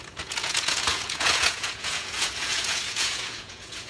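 Parchment baking paper crinkling and rustling as roasted onions are pushed and shaken off it into a pot, fading near the end.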